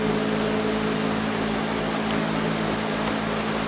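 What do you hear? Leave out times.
Steady low electrical hum with an even hiss.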